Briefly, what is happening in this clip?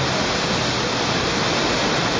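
Steady rushing of a thin sheet of water pumped at high speed up the slope of an indoor standing-wave surf simulator, like a waterfall, with a faint steady high tone under it.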